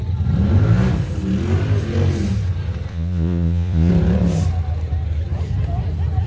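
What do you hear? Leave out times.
UTV engines revving hard and rising and falling in pitch as a side-by-side works up a steep rock climb, over the chatter of spectators' voices.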